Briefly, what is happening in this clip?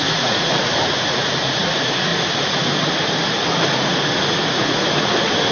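Steady, high-pitched drone of insects over an even hiss of forest ambience, unchanging throughout.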